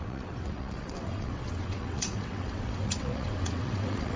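Steady low outdoor rumble, like distant traffic, with one sharp click a little past halfway through and a fainter tick about a second later.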